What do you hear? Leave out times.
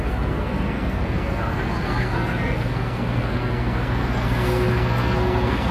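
Busy city street ambience: a steady rumble of traffic under the chatter of a crowd of pedestrians.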